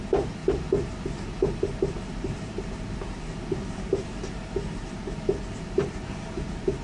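Dry-erase marker writing on a whiteboard: an irregular string of short, faint squeaks and taps as the letters are formed.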